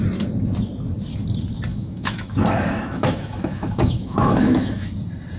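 Starter motor of a Jeep Grand Cherokee WJ diesel being worked free under the vehicle: a few light metal clicks and knocks scattered through, with a couple of short scraping rubs.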